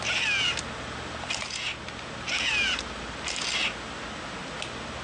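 Robosapien toy robot's arm gear motors whirring in several short bursts of about half a second each, with the pitch sliding as they start and stop, and sharp clicks in between.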